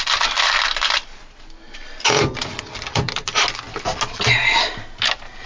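Small hard parts clinking and rattling as they are handled, with a sharp knock about two seconds in and another a second later.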